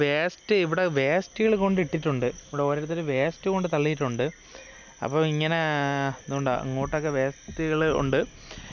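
A man talking in bursts over a steady, high, unbroken chirring of crickets.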